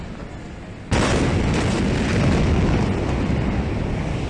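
Blast of the Beirut port ammonium nitrate explosion reaching a phone's microphone: a sudden loud boom about a second in, followed by sustained deep noise as the shock wave hits.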